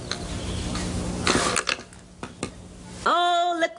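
Homemade cardboard spinner with a pencil stub for an axle spinning on a tabletop: a steady rattling whir for about a second and a half, then a few clicks and clatters as it slows and tips onto one corner. A voice exclaims near the end.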